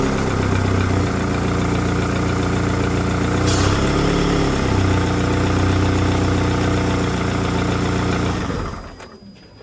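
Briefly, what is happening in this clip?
Car engine heard from the open engine bay, starting up with a brief flare in revs as it catches.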